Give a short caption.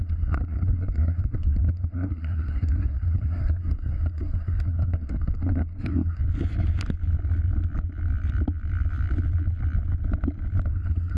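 Mountain bike riding fast down a dirt forest trail, heard from a body-mounted camera: heavy wind rumble on the microphone under the hiss of tyres on dirt, with frequent sharp clicks and knocks as the chain and frame rattle over bumps.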